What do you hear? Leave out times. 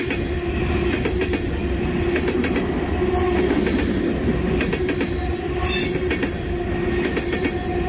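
Freight train of tank cars rolling steadily past close by: a continuous rumble of steel wheels on rail.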